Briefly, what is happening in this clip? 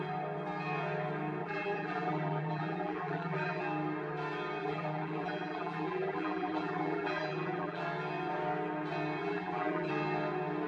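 Church bells ringing in a continuous peal, several bells struck again and again with their tones overlapping and sustaining.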